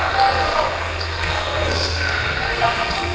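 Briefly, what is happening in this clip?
Game sound from a basketball court in a large hall: faint, echoing voices of players and onlookers, with a basketball bouncing on the hardwood floor.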